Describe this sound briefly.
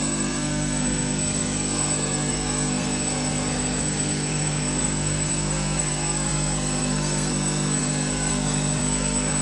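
Steady electrical hum and hiss from a nest camera's audio, with several constant tones including a high thin whine. Nothing changes through it, and no bird calls stand out.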